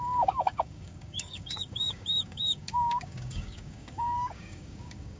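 Domestic turkey hen and her newly hatched poults calling: a few short, level calls that drop off quickly at the end, spaced a second or more apart, and a quick run of four higher peeps about one to two seconds in.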